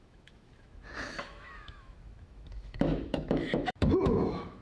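A quick run of hard knocks and clattering, the loudest part, with short voice-like exclamations before and after it.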